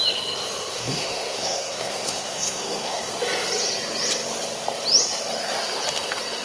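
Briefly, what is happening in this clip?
Outdoor forest ambience with birds chirping.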